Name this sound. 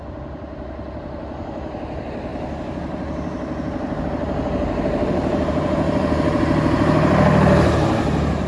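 bus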